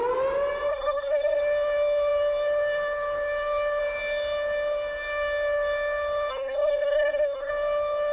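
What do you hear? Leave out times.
Civil defense air-raid siren sounding as a nuclear attack warning.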